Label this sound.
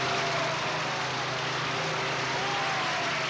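crowd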